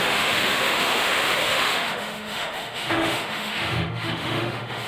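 Scrubbing the edge of a soaped bathroom door and its frame: a steady, dense rubbing for about two and a half seconds, then quieter, broken strokes.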